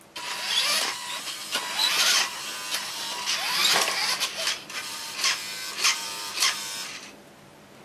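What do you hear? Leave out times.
Toy RC car's electric drive motor and gearbox whirring in a series of stop-start bursts, each rising and falling in pitch as the motor spins up and slows. The car is being driven forward and back from a laptop keypad over WiFi through an Arduino.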